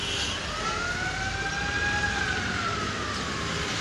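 A single siren wail, one smooth tone that rises slowly from about a second in and falls away near the end, over a steady low rumble of street traffic.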